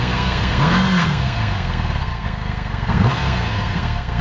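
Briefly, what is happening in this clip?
Kawasaki ZX-6R's inline-four engine through an aftermarket Laser carbon exhaust.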